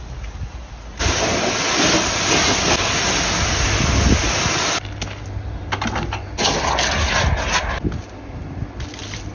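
Pressure washer spraying water onto a car's bodywork: the jet cuts in suddenly about a second in with a loud, steady hiss for about four seconds, followed by several shorter spurts, over the low hum of the washer's pump.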